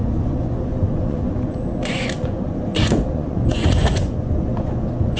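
Milwaukee Fuel cordless impact wrench run in several short bursts, with a longer one near the end, driving a starter mounting bolt in through a long extension.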